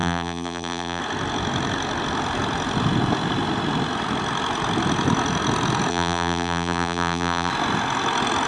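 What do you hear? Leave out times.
Farm tractor's diesel engine running under load as it pushes through a flooded, muddy rice paddy, its engine speed rising and falling.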